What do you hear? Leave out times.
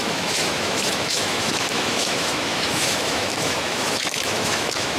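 Footsteps crunching through dry leaf litter and twigs on an overgrown path, with irregular crackles and snaps.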